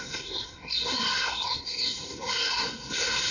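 Three short, high-pitched animal calls about a second and a half apart, each quavering, with a brief hiss near the end.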